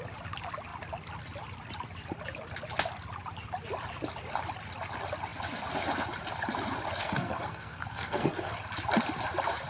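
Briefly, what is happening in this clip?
Fast-flowing river water rushing steadily, swollen and running hard after rain, with a few sharp clicks along the way.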